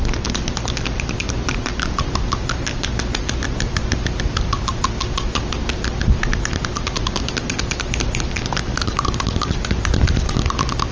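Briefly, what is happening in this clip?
Long acrylic fingernails tapping on front teeth: a rapid, uneven stream of small clicks.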